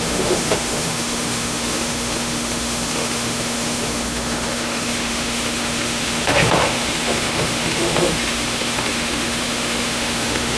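A pot of grape tomatoes and feta sizzling steadily on the stove over a steady low hum, with one short clatter about six and a half seconds in.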